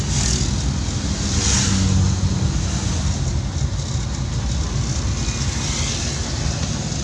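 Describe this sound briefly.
Suzuki Carry 1000's small four-cylinder engine running steadily on the move, heard from inside the cab as a constant low rumble mixed with road noise. A few short hissing swells rise over it now and then.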